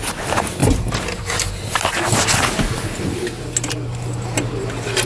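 Scattered clicks, knocks and light rattles of hands working on wiring connectors and parts under a pickup's dashboard. A steady low hum comes in about halfway through.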